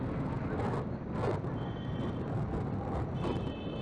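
Busy town-street traffic heard from a moving vehicle: a steady loud rumble of engines and wind on the microphone, with vehicle horns sounding briefly about halfway through and again near the end.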